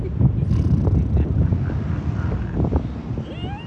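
Wind rushing over the onboard camera microphone of a Slingshot bungee-ride capsule as it swings through the air: a loud, ragged, low buffeting rumble. Near the end there are a few short high gliding vocal squeals from a rider.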